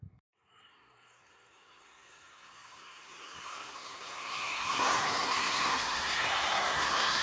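SNCF Z 24500 (TER 2N NG) double-deck electric multiple unit approaching and passing close by, its noise building steadily for about five seconds to a loud, steady rush of wheels on rails with a high whine held through it. A brief knock comes just before the train is heard.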